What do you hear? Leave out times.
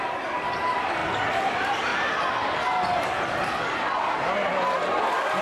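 A basketball dribbled on a hardwood gym floor, with short knocks of the bounces, over the steady din of a crowd talking and calling out in the gymnasium.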